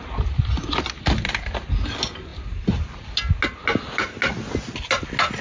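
Scattered knocks, then from about halfway a quick run of sharp, ringing metallic taps, about four a second with a short pause: a mason's trowel tapping bricks and mortar.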